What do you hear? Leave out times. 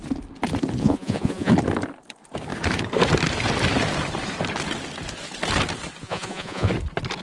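Rummaging by hand through a dumpster of discarded electrical and building scrap: a near-constant run of clattering knocks and scraping as pieces are shifted and pulled out, with a few brief pauses.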